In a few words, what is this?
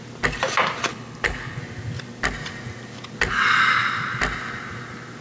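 clock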